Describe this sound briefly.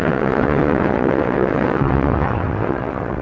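Explosively felled 320-foot structural steel blast furnace and its steel exoskeleton toppling and crashing to the ground.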